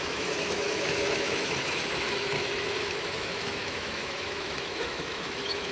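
O-gauge three-rail model train passing close by: the locomotive's motor and the cars' wheels on the metal track make a steady mechanical whir and rattle.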